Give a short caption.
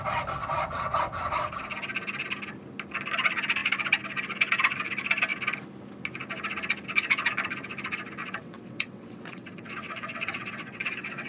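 Wooden mallet head being abraded by hand with fast back-and-forth scraping strokes, steady for most of the first two-thirds.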